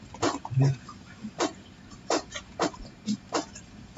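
Computer keyboard typed slowly and unevenly: about ten separate key clacks with uneven gaps, plus a short low thump about a second in.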